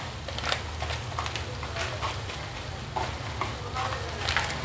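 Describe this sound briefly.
Masala and chopped tomatoes faintly sizzling as they fry in a nonstick kadhai, with a few short scrapes and clicks of a steel spoon against the pan.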